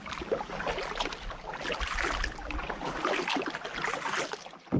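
Kayak paddle strokes splashing in calm river water, about one stroke a second. The sound fades out near the end, with a brief low thump.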